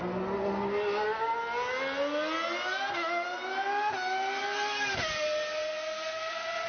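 1995 Ferrari 412 T2 Formula One car's V12 engine accelerating hard through the gears, its pitch rising steadily with three upshifts, the last one a big drop in pitch, after which it holds a steady high note.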